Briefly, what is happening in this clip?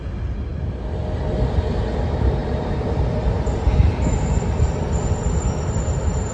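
Train running on the rails.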